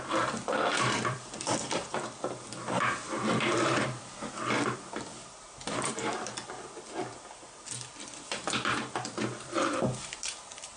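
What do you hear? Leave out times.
K'nex plastic rods, connectors and gear pieces clicking and rattling as they are snapped together and handled, with irregular clicks and rubbing throughout.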